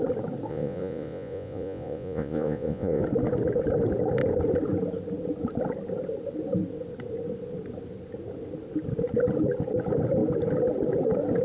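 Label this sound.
scuba bubbles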